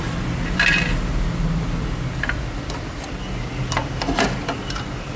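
Several short clicks and light knocks of a refrigerator inverter circuit board and its black plastic housing being handled and fitted together, the loudest about half a second in and another strong one past the middle.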